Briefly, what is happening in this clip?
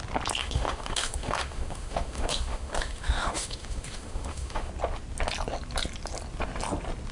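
Close-miked eating: a person biting into a spicy chicken ghee roast drumstick and chewing mouthfuls of it with khichdi, eaten by hand. Many quick, irregular sharp clicks and wet mouth sounds follow one another without pause.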